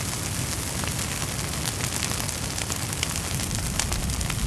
Machar municipal landfill, Canada - Refuse pile burning
Huge bonfire of wood scraps and brush burning aggressively in the middle of the landfill clearing. Gulls and crows heard toward the end. Zoom H2n with EQ and levels postprocessing. Some wind.